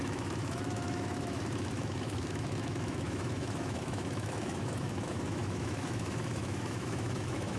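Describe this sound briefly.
Engines of small dirt-track racing machines idling and running at low speed, a steady drone with no hard revving.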